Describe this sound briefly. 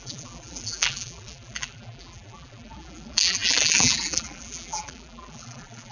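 Close scuffling and rustling with scattered clicks.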